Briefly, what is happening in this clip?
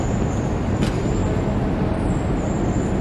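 Steady background hum of a large airport terminal hall.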